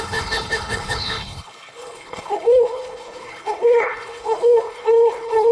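Hornbill calls: short honking notes repeated evenly over a background hiss, then after an abrupt splice about one and a half seconds in that cuts the hiss, a series of short looping hoots that start sparse and come faster and faster toward the end.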